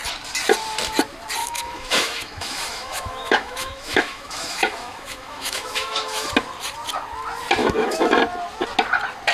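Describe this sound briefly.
A knife shaving thin slices off a fresh Beijing (Chinese) bamboo shoot held in the hand.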